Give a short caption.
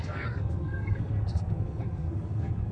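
Steady low rumble of a car's road and engine noise while driving through a highway tunnel, heard from inside the car.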